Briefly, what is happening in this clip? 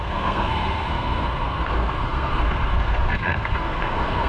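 Motorcycle engine running with steady wind and road noise while riding through traffic.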